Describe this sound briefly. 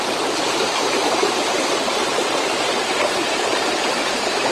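Small rocky forest creek flowing over stones: a steady rush of running water, with a single short click just after it starts.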